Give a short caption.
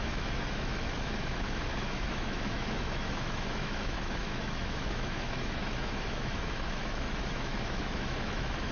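Steady, unbroken engine drone and rushing noise of an aircraft, heard from inside its cabin.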